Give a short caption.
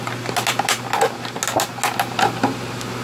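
Cardboard Funko Pop box being handled and opened: scattered sharp taps and clicks.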